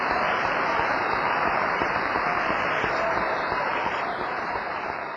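Large audience applauding after an opera aria, with voices calling out in the crowd; it fades out near the end.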